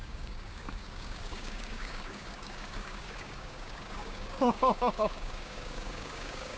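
Four-wheel-drive engine running low under water running and trickling. About four and a half seconds in comes a short, loud burst of four quick pitched notes.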